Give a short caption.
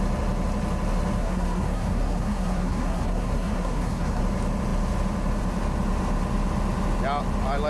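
Boat's engine running steadily while underway, a continuous low drone with a steady hum, mixed with wind buffeting the microphone on the open deck.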